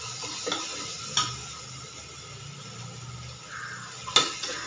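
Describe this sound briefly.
Onions and ginger-garlic paste sizzling in oil in a pan while a spoon stirs them, with a few sharp clicks of the spoon against the pan; the paste is being fried to cook off its raw smell.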